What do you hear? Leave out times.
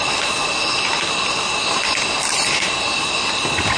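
Steady high chirring of night insects, with scattered sharp clicks and cracks of a leopard tearing and chewing at a carcass.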